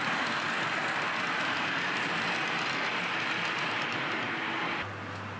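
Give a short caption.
H0-scale model freight wagons rolling over the model track: a steady rushing rattle of small metal wheels on rails that slowly fades as the train runs off.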